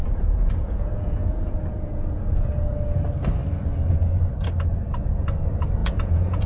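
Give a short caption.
Volvo FH truck driving at about 40 km/h, heard from inside the cab: a steady low engine drone and road rumble, with scattered light clicks and rattles.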